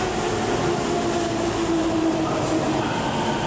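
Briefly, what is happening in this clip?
Toei Shinjuku Line subway train running into the underground station: a constant wheel-and-rail rumble.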